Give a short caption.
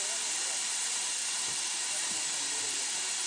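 A steam locomotive hissing loudly and steadily with escaping steam.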